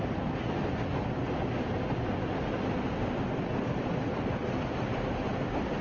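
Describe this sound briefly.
Railroad cars (passenger coaches, a covered hopper and loaded tank cars) rolling across a steel through-truss bridge: a steady clatter and rumble of wheels on the rails that grows a little louder.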